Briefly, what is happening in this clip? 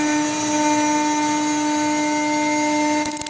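CNC router spindle turning an 8 mm single-flute up-spiral carbide bit at 20,000 rpm, cutting through 1-inch HDPE sheet: a steady high whine over the hiss of the cut.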